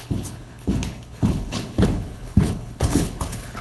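Footsteps on a concrete floor, about two steps a second.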